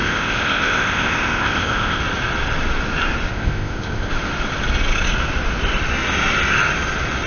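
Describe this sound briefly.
Wind rushing over the microphone of a camera riding on a road bike, over a steady hiss.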